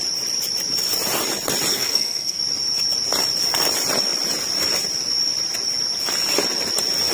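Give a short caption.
A steady high-pitched insect drone, with scattered clicks and rustles of a knife blade digging into soil and leaf litter as mushrooms are lifted out of the ground.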